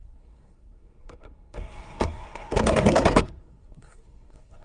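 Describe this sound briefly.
Irregular knocks, clunks and rattles of a T40 Torx driver and bolt hardware as a Jeep Wrangler hardtop is fastened down.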